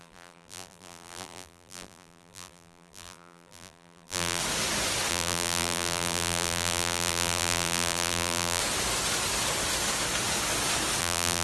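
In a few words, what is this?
waterfall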